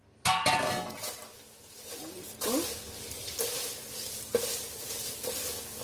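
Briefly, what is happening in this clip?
Crisp fried poha and peanuts tipped from a metal bowl onto a steel plate.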